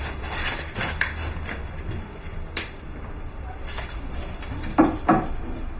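Small handling sounds of a pen and a slip of paper being taken from a shirt pocket and set down for writing: light rustling with a few sharp clicks, and two short, louder knocks about five seconds in.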